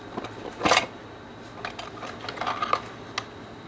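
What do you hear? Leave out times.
Small clicks, taps and rattles of hard plastic and small metal parts being handled while rummaging through a plastic parts box.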